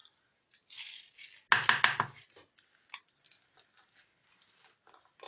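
Coarse salt poured from a spoon onto peeled onions in a plastic bowl: a short hiss about half a second in, then a louder crackling spill of grains around one and a half seconds in, followed by scattered small ticks.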